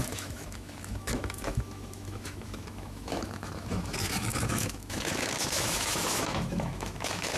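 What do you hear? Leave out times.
Paper fast-food bags rustling and crinkling as boxes and wrapped food are pulled out and set down on the table, in bursts with short pauses. A low steady hum runs underneath.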